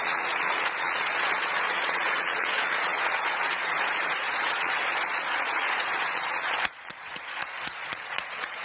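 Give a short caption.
A hall audience applauding.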